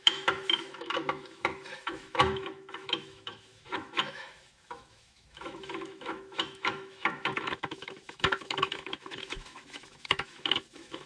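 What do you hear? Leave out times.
Steel gears and shaft in an Allis Chalmers 5015 garden tractor transaxle clicking, clinking and scraping as the input shaft is turned back and forth by hand to get its gears to mesh and slide into place.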